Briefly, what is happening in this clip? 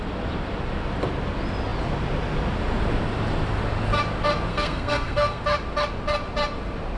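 Street traffic rumbling steadily.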